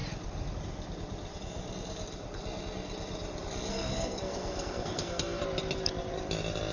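Motorcycle engine idling steadily, a low even running hum with a fainter wavering tone above it.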